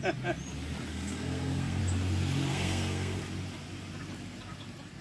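A motor vehicle passing by: a low engine hum that grows louder to a peak about one and a half to two and a half seconds in, then fades away.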